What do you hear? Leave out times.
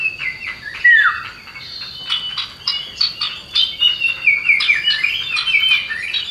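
Common iora (cipoh) calling.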